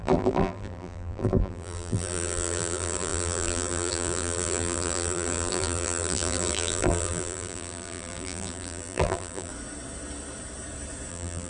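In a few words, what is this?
water tap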